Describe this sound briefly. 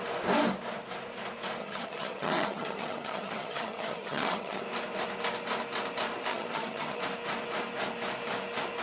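Ridgid K50 sectional drain machine snaking a root-clogged sewer drain.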